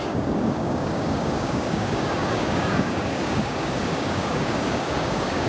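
Steady wind noise buffeting the microphone over the wash of sea surf.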